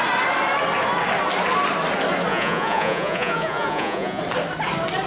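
Many voices talking at once: an audience chattering in a large hall, fading slightly near the end.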